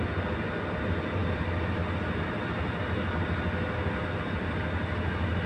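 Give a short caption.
A boat's engine running steadily on board, a constant low drone that does not change in level.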